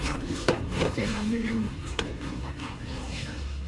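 A metal spoon scraping refried beans in a frying pan and serving them onto a plate, with a few sharp clicks of the spoon against the pan.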